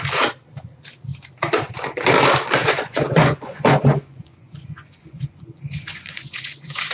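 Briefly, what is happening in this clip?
Wrapping of a box of 2016-17 Upper Deck SP Authentic hockey cards and its packs being torn open and crinkled by hand, in several bursts of tearing and rustling with short pauses between them.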